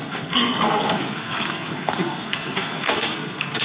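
Lecture-hall room noise while students work on an exercise: a faint murmur and rustling, with a brief faint voice about half a second in. Two sharp clicks or knocks, about three seconds in and near the end, are the loudest sounds.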